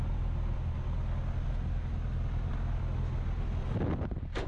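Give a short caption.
Cessna 172's piston engine running at idle, heard inside the cockpit as a loud steady low hum.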